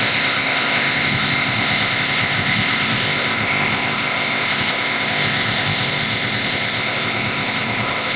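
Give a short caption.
Genesis benchtop belt-and-disc sander running steadily while a wooden corbel is pressed against the moving sanding belt to shape its curved edge. The motor hum and belt noise stay even throughout.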